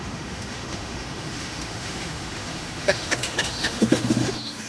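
Liquid nitrogen boiling in a steel stockpot around a submerged rubber dog toy: a steady fizzing hiss. About three seconds in comes a run of sharp clicks and knocks, and the background then changes abruptly.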